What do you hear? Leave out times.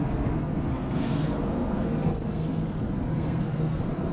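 A 2018 Nitro Z20 bass boat runs at steady speed through choppy lake waves, its outboard motor droning evenly. Wind noise on the microphone and water rushing and slapping at the hull run throughout, with spray splashes now and then.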